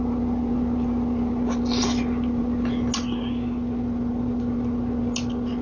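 Fingers peeling a cooked shell-on shrimp: a few short crackles and sharp clicks as the shell breaks, the loudest about three seconds in, over a steady low hum.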